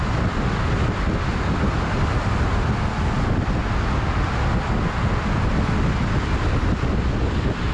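Loud, steady wind rush buffeting the microphone of a camera riding on an electric scooter at highway speed, heaviest in the low rumble.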